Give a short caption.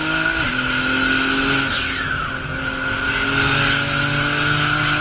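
Race car engine heard from inside the cabin, pulling hard under load; its pitch climbs steadily.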